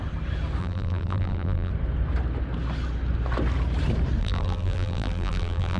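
Wind on the microphone and choppy water against a small boat, over a steady low hum, with a few sharp ticks and knocks.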